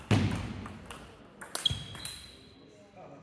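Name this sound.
table tennis ball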